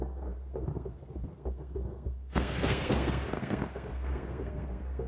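Thunder rumbling low and steadily, with a louder clap about two and a half seconds in that rolls and slowly dies away.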